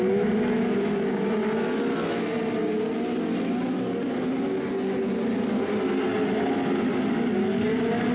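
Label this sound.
race car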